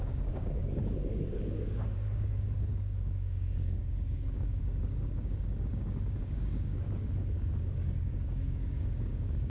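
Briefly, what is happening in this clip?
Motorcycle engine running steadily under way, a constant low rumble, with wind rushing over the microphone.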